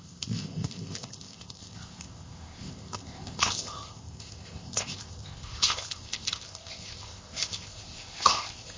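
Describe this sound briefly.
Shallow muddy water splashing and sloshing as hands grab climbing perch, with a dozen or so sharp, irregular splashes.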